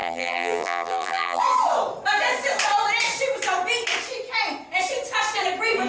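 A woman's raised, impassioned voice in short, rising and falling phrases, with hand claps among them.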